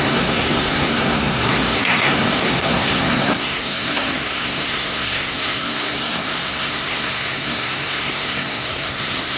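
Onions, tomatoes and wet seasonings sizzling in hot oil in a pot while being stirred with a wooden spatula. A sharp knock comes about two seconds in, and the sizzle settles a little quieter after about three and a half seconds.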